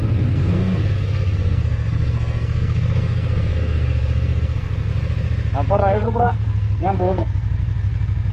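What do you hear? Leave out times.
Motorcycle engine running at idle, a steady low engine note throughout.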